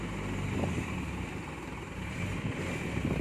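Hyundai Mega dump truck's diesel engine running steadily while the loaded truck is stuck in deep mud, with a couple of short knocks about half a second in and again around three seconds in.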